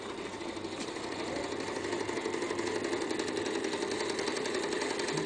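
Small homemade model steam engine running fast, a rapid, even clatter of quick ticks that slowly grows louder.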